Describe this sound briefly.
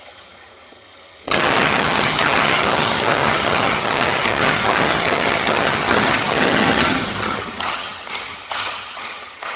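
Drill team's marching steps stamped in unison on a hardwood gym floor, ringing in the hall: one lone stamp.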